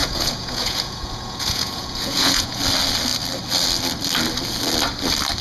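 Homemade chicken plucker, a spinning washing-machine drum fitted with rubber fingers, beating the feathers off a chicken held against it: irregular slapping and rasping, with several sharp slaps in the second half.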